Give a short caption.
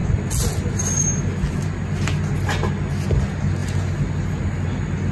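A few short, scattered clicks and light knocks of metal engine parts and tools being handled, over a steady low hum.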